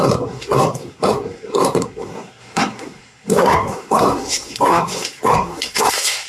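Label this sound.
scissors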